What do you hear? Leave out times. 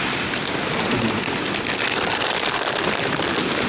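Steady rushing hiss, like wind on a phone microphone.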